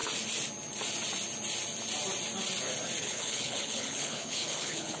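Rustling and crinkling of plastic packaging and papers being handled, a soft, irregular crackle.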